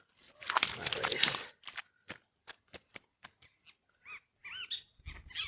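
Cast net mesh rustling and crinkling as tangled tilapia are worked free of it by hand, loudest in a burst about half a second in, followed by scattered small ticks. A few short rising-and-falling chirps come in near the end.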